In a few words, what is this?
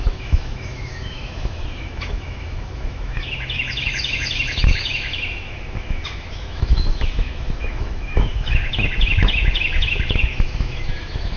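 bird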